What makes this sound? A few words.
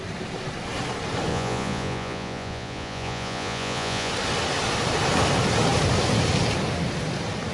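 sea waves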